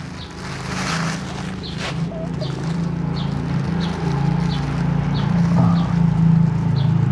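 A steady low hum with a short high chirp repeating about every two-thirds of a second. About a second in there is a brief rustle, then a single click.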